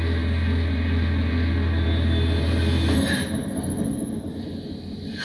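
A low, steady rumbling drone from a tense drama score, which cuts off suddenly about two and a half seconds in and leaves a much quieter background.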